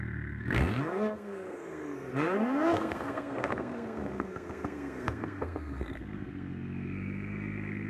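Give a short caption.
BMW N54 twin-turbo 3.0-litre straight-six idling through a custom 3-inch exhaust.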